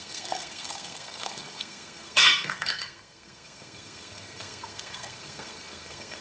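Water being poured into a metal pot of chicken in soya masala, with a loud short splash about two seconds in, then a faint steady hiss from the pot.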